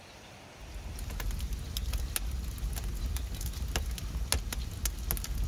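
Dry brushwood catching fire in a tandoor pit, with irregular sharp crackles and pops over a low rumble, starting about half a second in.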